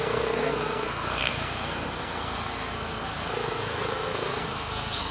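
Motorcycle riding in city traffic: steady engine and road noise, with a steady hum that fades about a second in and comes back for about a second around three and a half seconds in.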